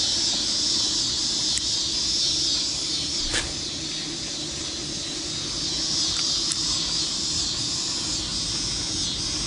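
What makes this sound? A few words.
ambient noise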